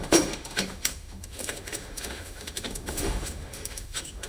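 Brake caliper piston compression tool being screwed in by hand on a front brake caliper: irregular metallic clicks and clinks from the threaded rod and its fittings, a few louder ones near the start. The piston is being pushed back into the caliper to make room for new, thicker pads.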